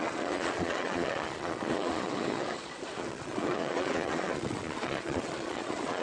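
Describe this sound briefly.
Wind rushing over the microphone and the scrape and hiss of snowboard edges on packed snow while riding downhill, swelling and fading with speed.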